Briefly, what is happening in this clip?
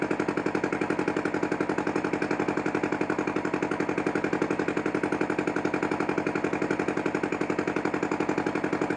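A boat's engine running steadily under way, a continuous hum that holds the same pitch and level throughout.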